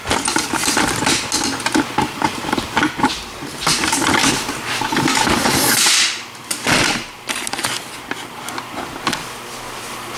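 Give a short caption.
Footsteps walking and climbing stairs, a run of irregular thuds and knocks mixed with rustling handling noise.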